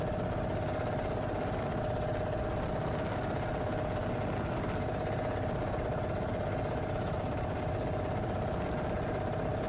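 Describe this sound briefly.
Engine of a motorized outrigger boat (bangka) running steadily under way, a loud constant drone holding one unchanging pitch.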